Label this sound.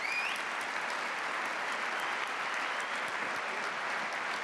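applause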